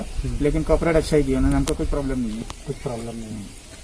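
Only speech: a man talking, which trails off a little after three seconds, over a steady low rumble.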